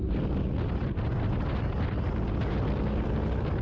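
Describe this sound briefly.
Motorcycle engine running under way, heard from the rider's seat over road and wind noise.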